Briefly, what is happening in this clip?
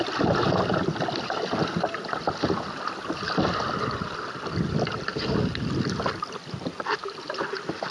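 Churning river water and bubbles heard through a camera held underwater on a capsized kayak: a muffled rush full of small crackles and pops.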